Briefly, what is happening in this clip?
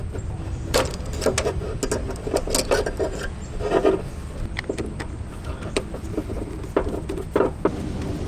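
Scattered clicks and scrapes of wires being taken off an old single-pole AC contactor: a screwdriver working its terminal screws and spade connectors coming off its metal tabs.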